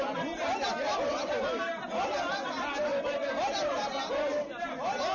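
A man and a woman praying aloud at the same time, their voices overlapping without a pause.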